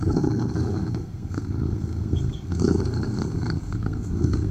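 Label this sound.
cat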